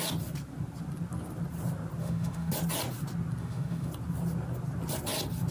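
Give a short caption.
Wool yarn rasping as it is drawn through a rug's edge while the edge is being overcast by hand with a needle.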